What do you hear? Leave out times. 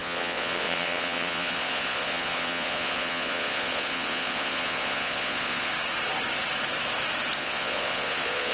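Loud, steady rushing hiss from the playing video's sound track through a screen's speaker, starting abruptly as playback begins. Faint low tones show through under the hiss.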